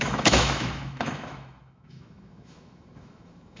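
A backpack being handled: a sudden thump with a swishing rustle about half a second in that fades over about a second, a smaller knock just after, then a few faint soft knocks.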